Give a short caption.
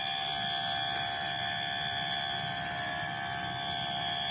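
Steady chorus of night insects in a rice paddy, several unbroken high-pitched tones held together.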